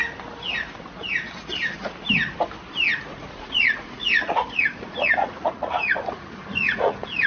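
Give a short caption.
Chickens, a hen with chicks.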